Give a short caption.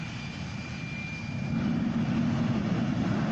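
Jet engine of a jet-powered drag vehicle running at full thrust down the strip.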